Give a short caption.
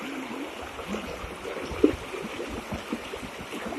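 Floodwater flowing fast in ripples over a road and through flooded fields, a steady rushing of water.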